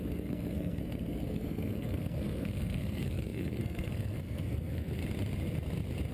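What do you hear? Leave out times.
Engines of a group of cruiser motorcycles running together as a steady deep rumble, with occasional revving as bikes pull away.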